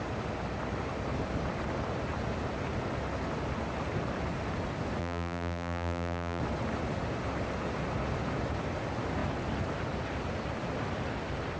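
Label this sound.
wind noise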